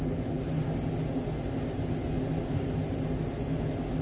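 Steady low drone of a motor running, with an even hum and no change in level.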